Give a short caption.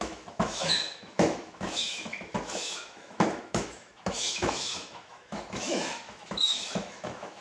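Two boxers sparring: gloves smacking on gloves and bodies in quick irregular strikes, with sharp hissing breaths.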